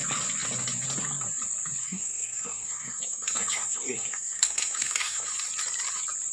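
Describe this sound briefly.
Steady high-pitched drone of insects, with scattered light clicks and handling noises from a fishing rod and reel while a hooked fish is played.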